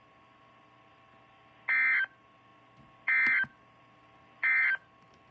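Three short bursts of raspy two-tone data signal from an Emergency Alert System weather-radio broadcast, the SAME end-of-message code that closes the warning, each about half a second long and about a second apart, over a faint steady hum.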